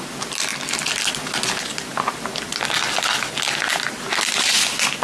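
Thin clear plastic wrapper around a cheese slice crinkling as fingers handle it: an irregular run of sharp crackles starting about half a second in and stopping shortly before the end.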